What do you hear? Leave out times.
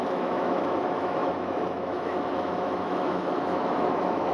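Steady machinery hum from a large container ship alongside the quay.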